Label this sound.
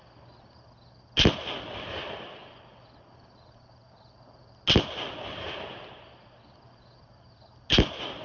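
rifle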